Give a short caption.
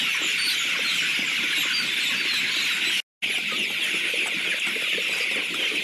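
A large flock of young chicks peeping all at once.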